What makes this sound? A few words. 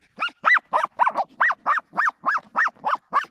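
dog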